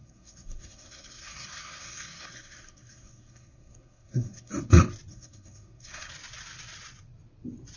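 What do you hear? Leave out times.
Shaving brush scrubbing shaving cream into a heavy beard: a scratchy swishing that comes in spells with short pauses.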